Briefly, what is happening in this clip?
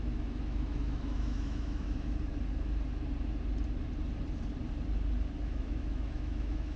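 Car idling while stopped in traffic: a steady low engine hum heard from inside the cabin, with faint sounds of other traffic passing now and then.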